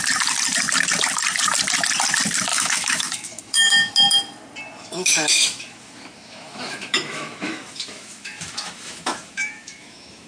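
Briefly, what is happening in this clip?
A fork beats eggs and milk in a glass bowl.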